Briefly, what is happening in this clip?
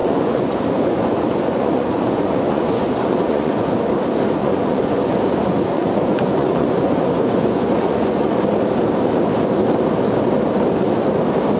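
Hundreds of small DC motors on a wall of cardboard boxes, each swinging a ball on a wire against its box, together making a dense, steady rattling buzz.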